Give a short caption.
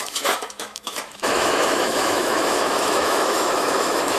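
Dry twigs and kindling being handled and snapped.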